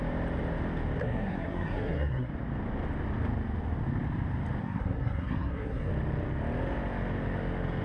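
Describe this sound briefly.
Polaris Sportsman 570 utility quad's single-cylinder four-stroke engine running hard under racing throttle.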